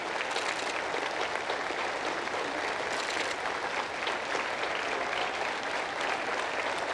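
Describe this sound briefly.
Large audience applauding steadily, dense clapping that keeps going without a break.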